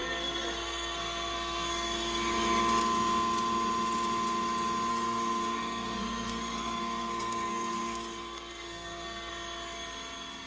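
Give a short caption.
Stoneless pulveriser grinder and its blower fan running while grinding maize: a steady mechanical whine made of several held tones over a hum.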